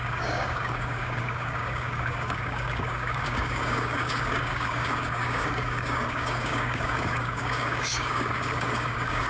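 A stream running steadily over stones in a forest ambience recording, with a few faint ticks scattered through it.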